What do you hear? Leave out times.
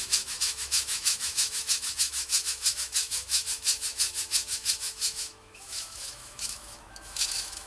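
Mountain sand (yamasuna) rattling in a stainless-steel sieve as it is shaken back and forth, sifting the fine dust out of the grit.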